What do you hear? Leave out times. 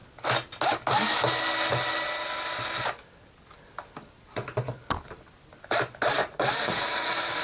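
Compact DeWalt cordless drill backing out the four old, partly stripped screws of a bathroom extractor fan housing.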